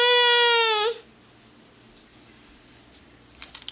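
A child's voice holding one high, drawn-out note for about a second, then stopping. A few faint clicks follow near the end.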